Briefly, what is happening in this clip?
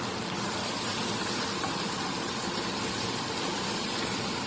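Chopped vegetables sizzling steadily in oil in a frying pan, with a few light clicks of a wooden spatula stirring against the pan.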